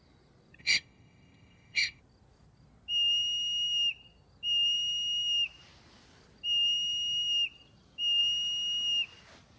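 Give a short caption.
Marmot whistle calls, the piercing calls marmots give in alarm.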